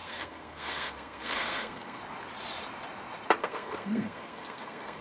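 A person eating hot oden and drawing breath over it: four short breathy hisses in the first three seconds. A sharp click follows, then a brief low hum.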